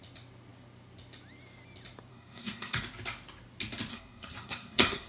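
Computer keyboard being typed on, keystrokes clicking in short irregular clusters, with one louder click about four and a half seconds in.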